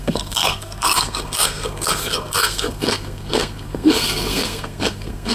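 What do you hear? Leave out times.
Close-miked chewing of giant black tiger prawn meat.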